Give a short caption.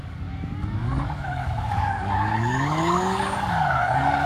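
RAW Striker kit car's engine revving up and dropping back again and again as it is driven hard through tight turns, with tyres skidding on the loose, dusty surface.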